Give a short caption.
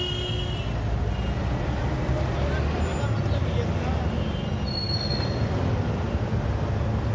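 Steady rumble of close road traffic, scooter and bus engines running.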